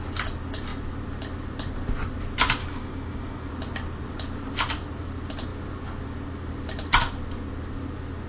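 Irregular clicking of a computer mouse and keyboard, about a dozen clicks with a few louder ones, over a steady low hum.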